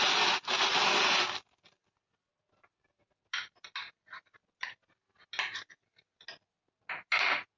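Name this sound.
plastic bag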